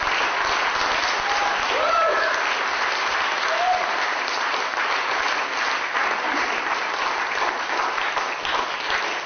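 Audience applauding with dense, steady clapping and a few brief shouts from the crowd early on; the applause dies away near the end.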